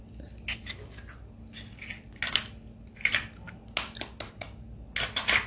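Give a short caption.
Eggshells cracked and broken apart by hand.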